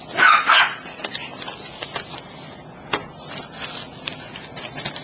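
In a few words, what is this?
dog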